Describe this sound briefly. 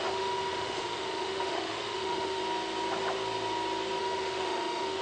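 Clay Paky Sharpy Wash 330 moving-head fixture running a zoom cue: the motor driving the zoom train belt whines steadily over the hum of the fixture's cooling fans.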